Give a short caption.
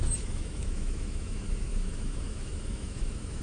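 Steady low rumble of a car driving over an unpaved dirt road, heard from inside the cabin: engine and tyre noise, with a few light knocks from the rough ground.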